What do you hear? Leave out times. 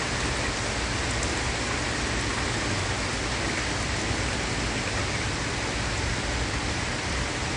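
Heavy rain falling steadily during a thunderstorm, with scattered drops ticking close by.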